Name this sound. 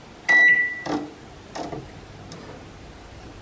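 microwave oven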